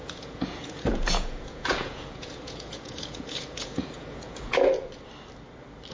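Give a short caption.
Red cabbage leaves being pulled and torn apart by hand.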